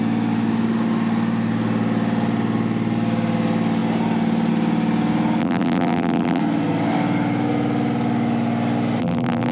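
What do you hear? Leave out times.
Diesel engine of an asphalt paver running steadily as it lays asphalt.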